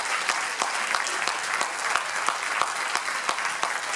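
Audience applauding: many hands clapping steadily in a dense patter.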